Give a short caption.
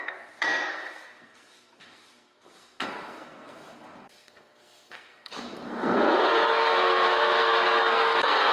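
Metal clanks and knocks as a large taper-shank twist drill is seated in a horizontal boring mill's spindle.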